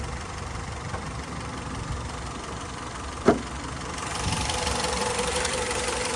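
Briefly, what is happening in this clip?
Honda DOHC VTEC four-cylinder engine of a 1999 Accord wagon idling steadily, with several sharp knocks of the car's doors and latches.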